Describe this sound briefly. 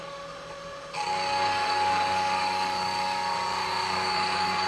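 Vertical milling machine taking a light cut in an aluminum part with a half-inch high-helix end mill: the spindle runs steadily under a loud cutting noise.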